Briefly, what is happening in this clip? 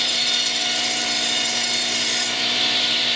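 Table saw running and ripping a panel along the fence past a splitter mounted behind the blade: a steady machine whine with a hiss of cutting over it. The cut goes through cleanly, with no kickback.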